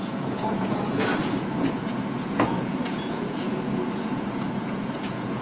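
Restaurant dining room ambience: a steady background din with a few light clinks of tableware, about a second in, again near two and a half seconds and just after three.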